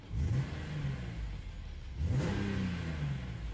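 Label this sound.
car engine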